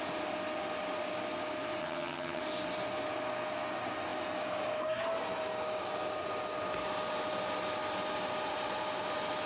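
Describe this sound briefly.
Vacuum cleaner running with a steady whine over the hiss of suction through its hose.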